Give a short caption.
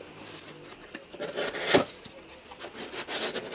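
Cardboard packaging of a boxed motorcycle battery being handled: flaps and inserts rustle and scrape, with a few sharp knocks.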